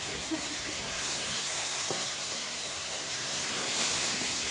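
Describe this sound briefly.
Chicken pieces frying in oil in a steel wok, a steady sizzling hiss with a few light clicks.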